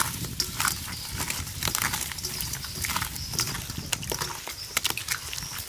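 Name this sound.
food mixing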